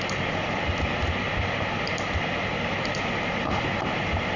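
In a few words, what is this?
computer clicks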